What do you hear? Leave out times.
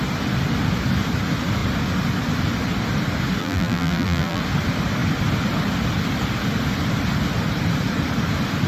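Steady, deep rushing rumble of a waterfall, unchanging throughout.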